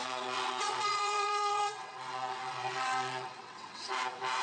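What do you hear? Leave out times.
Air horns of Scania tractor units sounding in long held blasts of several tones at once, over the trucks' diesel engines as they drive past.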